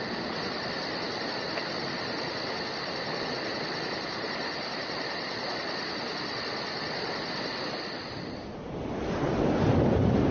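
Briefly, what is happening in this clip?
Even steady hiss with two faint steady high whistles, like the noise of an old film transfer.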